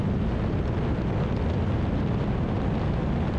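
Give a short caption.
Mercury 60R outboard motor running steadily at speed on a small tunnel-hull boat, mixed with rushing water and wind buffeting the microphone. The sound holds level, with no change in engine pitch.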